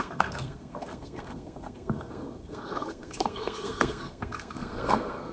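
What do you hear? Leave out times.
A person chewing a mouthful of instant ramen noodles, faintly, with scattered light clicks of a metal fork against a plastic container.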